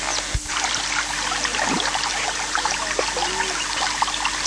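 Water trickling and babbling, a dense patter of small splashes over a faint steady hum, with a single low thump about half a second in.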